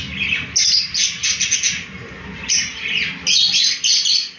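Lovebirds chirping: a run of short, high chirps that starts just under a second in and grows busier near the end.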